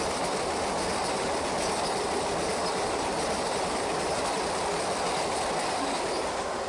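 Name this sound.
passenger train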